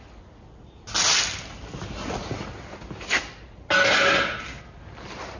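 Steel trivet frame and its chain-hung fire pan knocking against a metal work table as it is handled and set upright: a few separate metal clanks, the loudest about three and a half seconds in with a short ring.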